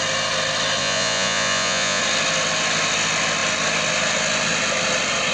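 Farm tractor's diesel engine running steadily under load as it pulls a potato digger through the soil.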